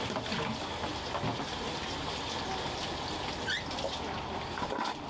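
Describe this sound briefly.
Soba shop kitchen at work: water running steadily, as from a tap or a filling pot, with scattered clinks and knocks of bowls and utensils.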